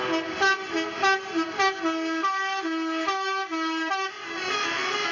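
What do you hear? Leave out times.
Truck air horns sounding over and over.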